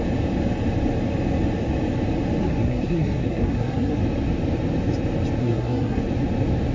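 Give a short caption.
Steady low rumble of car interior noise heard inside the cabin: engine, tyre and air noise with no sudden events.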